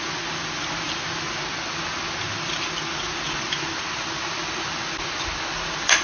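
Thin wooden puzzle pieces clicking softly as they are handled and pressed together, with one sharp click about six seconds in as a piece snaps into place. A faint steady hum runs underneath.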